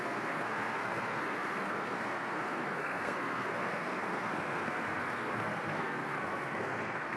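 A large audience applauding, a steady even clatter of many hands, beginning to die away at the very end.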